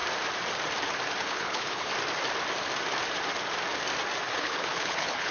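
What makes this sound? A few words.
rain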